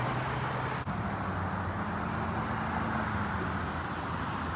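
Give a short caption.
Road traffic: cars driving past on a multi-lane road, a steady hiss of tyres with engine hum that rises and falls as vehicles go by.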